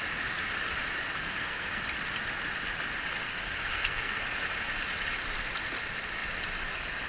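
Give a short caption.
Shallow rocky stream rushing over stones and small cascades: a steady hiss of running water.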